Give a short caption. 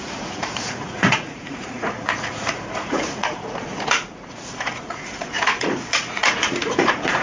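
Irregular clicks and knocks.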